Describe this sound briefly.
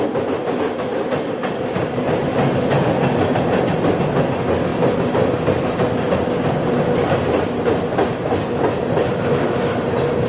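Empty coal hopper train rolling across a steel trestle.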